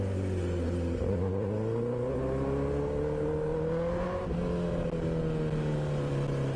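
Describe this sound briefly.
Honda CBR1000RR Fireblade's inline-four engine under way.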